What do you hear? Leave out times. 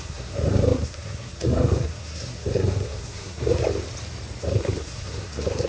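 A cat purring faintly and steadily.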